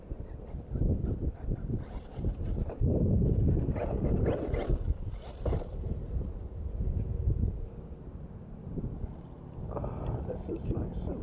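Wind buffeting the microphone in irregular gusts, with an electric RC truck driving on loose dirt underneath. Short crackly bursts come near the end.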